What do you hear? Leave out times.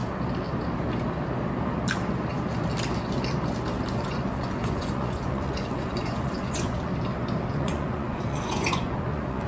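Close-up eating sounds: chewing with small wet clicks over a steady low hum.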